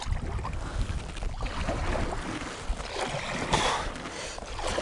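Wind buffeting the microphone in uneven gusts over water and handling noise from a Jackson Kayak Big Tuna fishing kayak.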